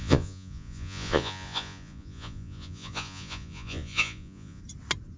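Scattered sharp clicks and light metallic knocks from handling a portable camping gas stove's hose and screwing its fitting onto a gas canister, over a steady low rumble.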